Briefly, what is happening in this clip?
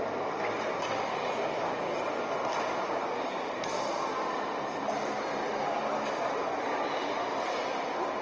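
Steady ambience of a large indoor sports hall: a continuous wash of distant crowd chatter and room noise.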